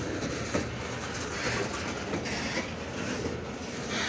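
Loaded coal hopper wagons of a freight train rolling past close by: a steady rumble and hiss of steel wheels on rail, with a few sharp clacks.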